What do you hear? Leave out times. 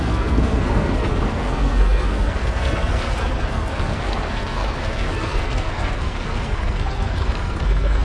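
Water of the Cheonggyecheon stream flowing steadily, with a low rumble underneath.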